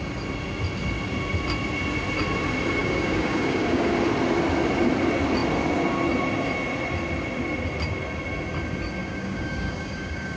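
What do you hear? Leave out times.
Vande Bharat Express electric trainset rolling slowly past on the rails while being shunted. Its wheels run with a steady high-pitched whine and a few sharp clicks.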